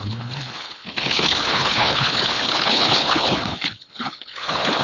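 Dry, stiff palm fronds being grabbed and dragged aside through grass: a loud rustling and scraping of dead leaves in two long stretches, with a short break about three and a half seconds in.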